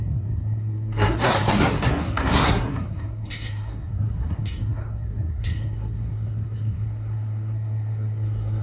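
A heavy engine idling with a steady low hum. About a second in comes a loud, noisy rush lasting about a second and a half, then a few sharp knocks.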